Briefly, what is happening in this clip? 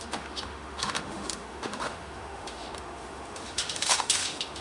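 Irregular light clicks and taps, a white cockatoo's beak working at the plastic lid of a nut jar.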